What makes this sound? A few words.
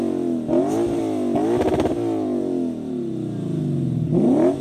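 car exhaust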